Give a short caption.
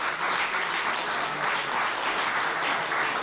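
Audience applause.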